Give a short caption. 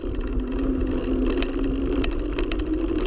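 Mountain bike descending fast on asphalt: steady rush of wind on the camera microphone and tyre roar, with many short clicks and rattles as the bike and camera shake over bumps and potholes in the road.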